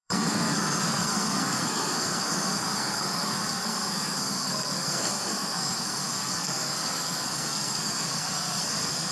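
Steady outdoor ambience of insects droning at one high pitch, with a low steady rumble underneath. It cuts in after a moment of silence at the very start.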